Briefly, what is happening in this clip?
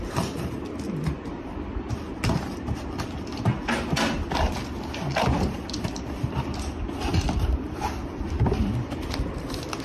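Cardboard box being handled and opened by hand: scattered scrapes and rustles of the cardboard flaps with a few knocks.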